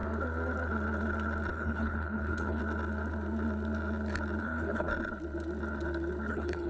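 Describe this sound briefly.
Steady mechanical hum with a low drone and a couple of steady tones, heard through water by a descending underwater camera.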